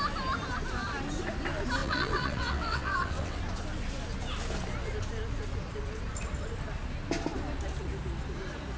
Gdańsk, Polska - IKM picnic 1
Dźwięki nagrano podczas pikniku zrealizowanego przez Instytut Kultury Miejskiej.
Nagrania dokonano z wykorzystaniem mikrofonów kontaktowych.
11 August, 13:00